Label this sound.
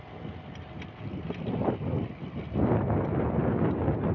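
wind noise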